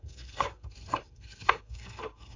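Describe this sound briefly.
Kitchen knife cutting the skin off a raw sweet potato against a wooden cutting board.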